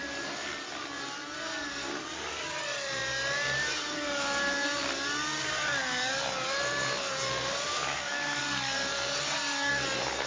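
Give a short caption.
Glow-fuel (nitro) engine and rotor of an Outrage Velocity RC helicopter, running hard through 3D aerobatics. Its engine note wavers up and down constantly as the rotor is loaded and unloaded in the manoeuvres.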